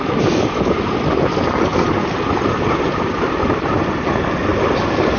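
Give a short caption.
Vienna tram running past on street track: a steady rumble of steel wheels on the rails, with scattered clicks over the joints.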